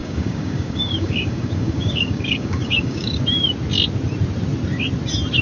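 Small birds chirping in quick, short arched and falling notes, many in a row from about half a second in, over a faint low rumble of outdoor background noise.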